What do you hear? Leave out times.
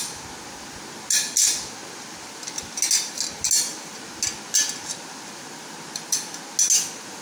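Tinplate toy dessert plates clinking against one another as they are handled and stacked.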